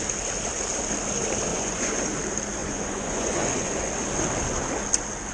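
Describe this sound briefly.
Small waves washing and splashing against the boulders of a rock jetty, with a steady high hiss above it and a few faint clicks.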